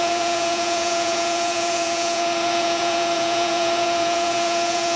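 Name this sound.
belt sander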